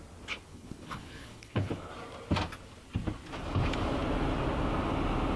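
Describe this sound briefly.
A few separate knocks and clunks.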